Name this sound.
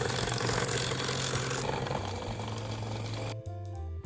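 ice shaver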